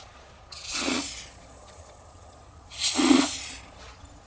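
Fogging oil sprayed from an aerosol can through a thin extension straw into an outboard engine's spark plug holes, in two short hissing bursts about two seconds apart, coating the cylinders against corrosion for winter storage.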